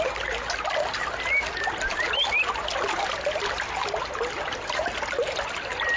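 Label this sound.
shama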